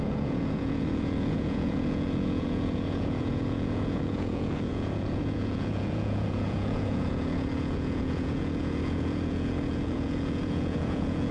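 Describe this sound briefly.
Dirt bike engine running under changing throttle, its pitch rising and falling as it is ridden.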